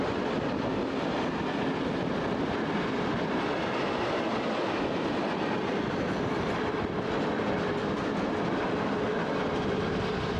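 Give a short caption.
Open-top freight gondola wagons of a long freight train rolling past close by, with a steady, loud noise of steel wheels running on the rails.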